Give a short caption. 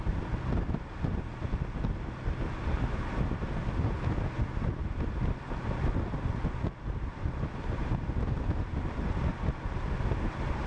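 Wind buffeting the microphone of a car-mounted camera at highway speed, mixed with the car's road and tyre noise: a loud, steady, low rumble that flutters constantly in level.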